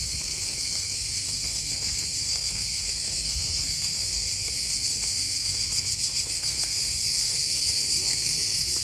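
Cicadas singing, a loud continuous high-pitched buzz. In the second half it takes on a regular throb of about four or five pulses a second.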